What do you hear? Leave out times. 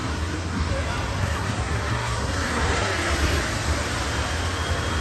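Indoor water park din: a steady jumble of distant voices and splashing water over a constant low rumble.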